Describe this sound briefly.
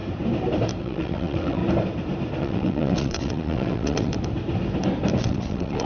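A JR Kyushu BEC819 series battery-electric train running along the line, heard inside the passenger car: a steady rumble of wheels on rail with scattered clicks from rail joints.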